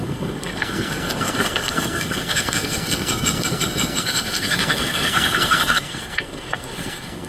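A Scandi knife blade scraping rapidly over a handheld round puck whetstone as it is sharpened. The scraping stops abruptly about six seconds in, followed by three sharp clicks.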